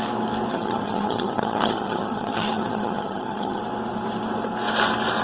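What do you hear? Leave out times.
Plastic packaging rustling and crinkling as a poly mailer is handled and pulled out of a plastic bag.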